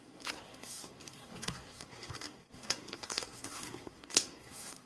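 Thin plastic trading-card sleeves rustling and crinkling as Pokémon cards are handled and slid into them, with scattered light clicks and one sharper tap about four seconds in.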